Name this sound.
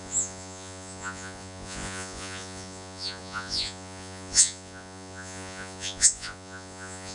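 hawfinch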